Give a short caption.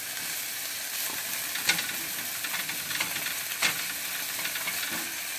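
Diced red onions sizzling in butter in a saucepan, stirred with a silicone spatula that now and then scrapes or taps against the pan.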